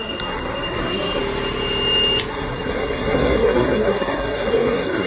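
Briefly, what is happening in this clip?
A boat engine's warning buzzer sounds steadily as the ignition comes on.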